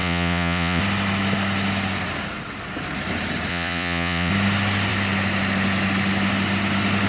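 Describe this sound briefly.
Diesel dually pickup engine running at steady raised revs as the truck tries to drive out of mud.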